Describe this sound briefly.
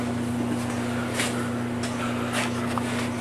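A steady low hum with a few faint, brief clicks and taps over it.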